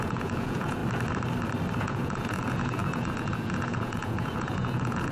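Heavy rain striking a car's windshield and roof as many fine ticks, heard from inside the moving car over a steady low rumble of engine and tyres on a wet road.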